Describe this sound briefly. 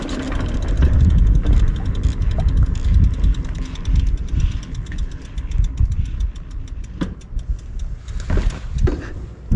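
Mountain bike on the move: wind rumbling on the microphone along with tyre and bike noise.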